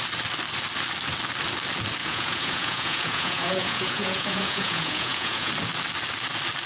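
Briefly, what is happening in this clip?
Lamb chops frying in butter in a cast-iron skillet: a steady sizzle throughout.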